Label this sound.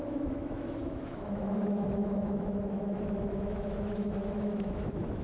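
boat motor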